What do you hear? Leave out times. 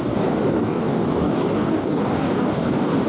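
Steady, loud rushing noise of wind and river water, with no distinct calls or other events.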